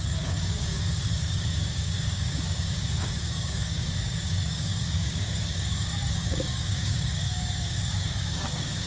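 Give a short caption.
Steady high-pitched insect drone over a low, even hum.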